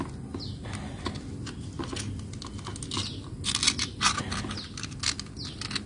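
Oyster shell being cut and pried open with kitchen scissors: irregular clicks and crunches of the blades biting and snapping at the shell edge, busiest about halfway through and again near the end.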